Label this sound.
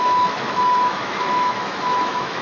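reversing alarm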